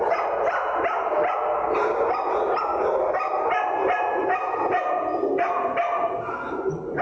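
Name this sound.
dogs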